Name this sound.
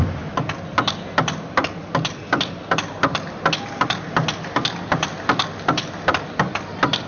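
table tennis ball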